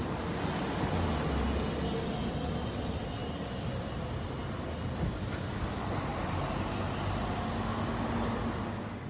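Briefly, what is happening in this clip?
Hiroshima Electric Railway 800-series tram, with Mitsubishi armature-chopper control, running along street track amid road traffic noise.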